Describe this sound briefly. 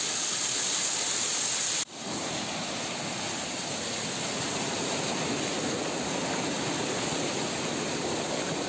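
Penna river whitewater rushing over rocky falls, a steady loud rush of water.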